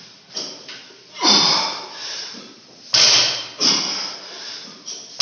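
A barbell loaded with bumper plates thudding onto a rubber floor twice, about two seconds apart, as deadlift reps are set down, with hard breathing between.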